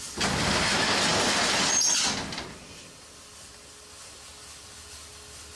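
Corrugated metal roll-up door rattling as it is rolled open, loud for about two seconds, with a brief high squeal near the end.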